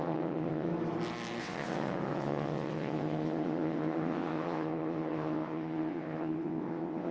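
Several Audi TT Cup race cars' turbocharged four-cylinder engines running at high revs as they pull away down the straight, a steady multi-engine drone that dips slightly in pitch about two and a half seconds in. A brief hissing rush comes about a second in.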